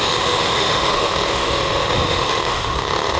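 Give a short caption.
Corded electric fillet knife switching on and running with a steady motor whine as its reciprocating blades cut along a blue catfish from head toward tail.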